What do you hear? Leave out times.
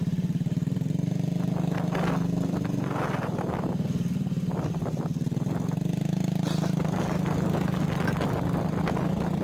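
Small motorcycle engine running steadily while being ridden, heard close up from the rider's seat.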